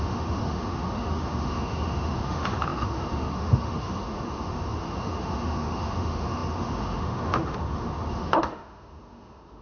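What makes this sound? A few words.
metal parts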